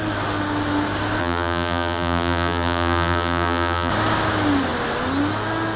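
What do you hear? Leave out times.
Electric motor and propeller of a ParkZone ICON A5 RC plane whining steadily, heard from its onboard camera over a hiss of wind.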